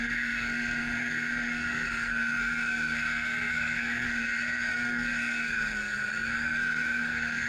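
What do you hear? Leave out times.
Snowmobile engine running at steady high revs while ploughing through deep powder, with a high whine over it and a few brief dips in pitch.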